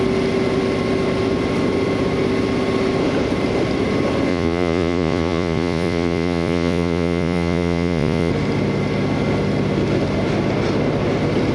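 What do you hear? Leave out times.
KiHa 47 diesel railcar under way, heard from inside the car: a steady diesel engine hum over the constant noise of the train running on the rails.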